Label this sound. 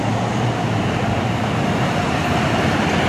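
road traffic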